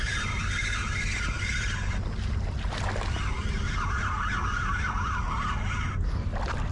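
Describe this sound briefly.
Steady wind rumble on the microphone over the rush of fast river current.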